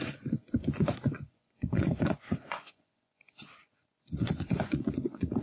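Computer keyboard typing in three quick runs of keystrokes, with short pauses between them.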